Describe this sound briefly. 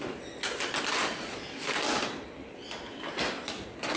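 Plastic packet of baby wipes rustling and crinkling in irregular bursts as wipes are pulled out and handled.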